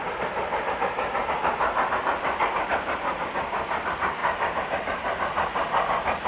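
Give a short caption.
Baldwin 2-8-2 steam locomotive working toward the listener, its exhaust chuffing in a quick, even beat over a steady hiss of steam. The beat grows sharper and more distinct as the engine draws nearer.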